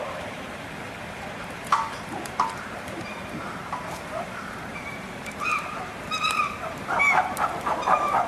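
Animal calls outdoors: a few scattered short calls, then, from about seven seconds in, a quickening series of short pitched calls that grows louder.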